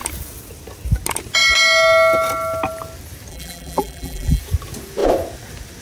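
Knocks and clatter of cooking pots and utensils while food is tipped out onto a plate. About one and a half seconds in, a metal dish is struck and rings for about a second and a half.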